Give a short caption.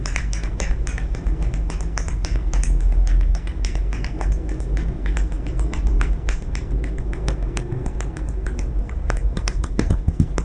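Fingertips and hands tapping and lightly slapping the skin during a face and head massage.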